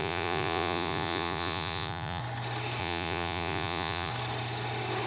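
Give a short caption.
Craftsman wood lathe running with a steady motor hum while a gouge cuts a spinning maple blank, giving a continuous hiss of wood being shaved.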